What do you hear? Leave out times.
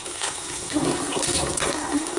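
A stainless steel pot of soup boiling.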